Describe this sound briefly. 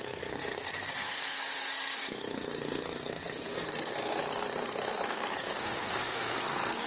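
Bosch GSH 11 E electric demolition hammer chiselling steadily through a reinforced concrete slab, the rapid hammer blows running continuously with the crunch of breaking concrete.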